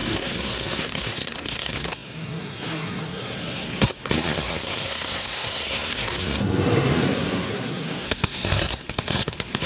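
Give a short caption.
MIG welding arc crackling as nuts are welded one after another onto a steel plate.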